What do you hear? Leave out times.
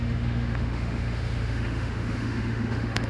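Road traffic passing on a road alongside.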